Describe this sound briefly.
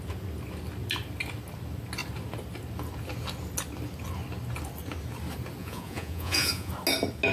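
A person chewing tough, pressure-cooked beef with their mouth close to the microphone, with small wet clicks throughout.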